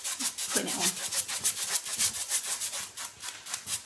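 A nearly dry paintbrush worked rapidly back and forth over a pine cabinet, its bristles scratching on the wood in quick, rhythmic strokes, several a second. This is dry brushing, with the paint being pushed into the grain.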